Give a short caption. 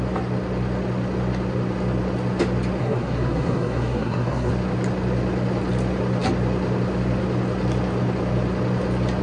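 Circle sawmill's engine idling steadily.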